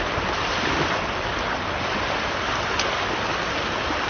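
Fast river current rushing steadily, with a faint click about three seconds in.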